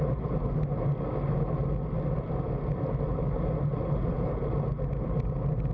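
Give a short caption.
Steady, loud wind rumble on a bike-mounted action camera's microphone while riding a road bike at speed, mixed with road and tyre noise.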